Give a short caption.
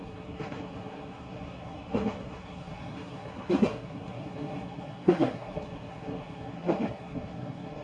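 Passenger train running along the line, heard from inside the carriage.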